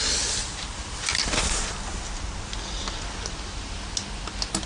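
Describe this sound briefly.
Scattered light clicks and rattles of hands working a motorcycle's throttle cable and its fittings.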